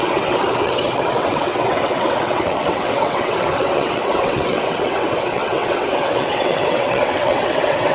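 Hair dryer blowing a steady blast of air through a steel pipe into a charcoal bucket furnace: a constant rushing noise of the blower and the air-fed charcoal fire, which is running hot enough to melt aluminium cans in the crucible.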